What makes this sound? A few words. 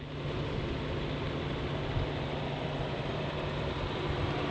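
car engine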